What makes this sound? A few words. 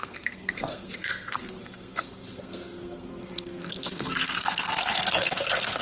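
pouring liquid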